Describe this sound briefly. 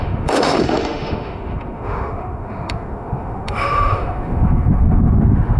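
AR-15 rifle with a 20-inch barrel firing M855 green-tip 5.56 rounds at an AR500 steel plate.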